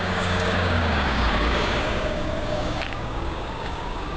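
DB Class 425 electric multiple unit approaching: a steady rumble and hiss of wheels on rail over a low hum, with a single sharp click about three seconds in.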